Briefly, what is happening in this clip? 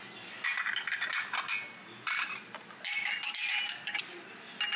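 Small ceramic plates clinking and clattering against one another as they are set into a wicker basket.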